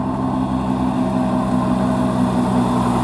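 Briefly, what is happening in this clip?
Vintage Scania tipper truck's diesel engine running as the truck drives slowly past, with its note climbing as it pulls.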